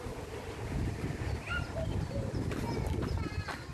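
Wind buffeting a phone's microphone as an uneven low rumble, with a few short, faint high chirps and some light clicks in the second half.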